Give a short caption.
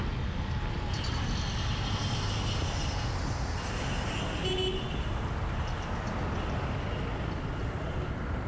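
Busy city road traffic: a steady low rumble of engines and tyres.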